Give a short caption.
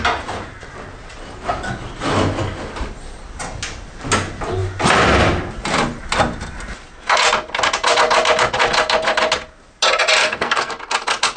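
Steel front core support panel being handled and bolted onto the car's chassis rails.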